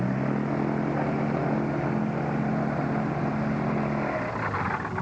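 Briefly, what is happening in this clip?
Propeller-driven microlight powered hang glider trike running on a converted automobile engine.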